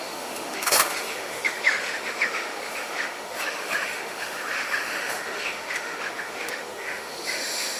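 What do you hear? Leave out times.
Small gas canister camping stove being handled and lit: sharp clicks.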